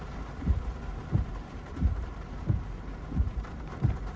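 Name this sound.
windshield wiper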